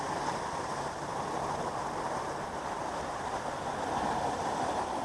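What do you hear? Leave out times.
Sea surf surging and washing against a rocky shore, a steady rushing noise.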